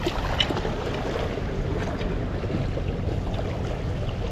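Steady rush of seawater washing against shoreline rocks, with wind rumbling on the microphone.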